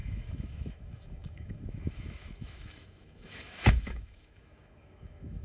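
Third-row seat of a Toyota Fortuner being folded by hand: rustling of its plastic seat cover and small clicks of the seat mechanism, then one loud clunk about three and a half seconds in as the seatback folds down.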